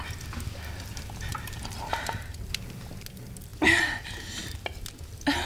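A metal spoon clinking and scraping against a bowl as someone eats hungrily, in several sharp clicks. About three and a half seconds in, and again near the end, come short throaty sounds from the eater, like a cough or a gulp.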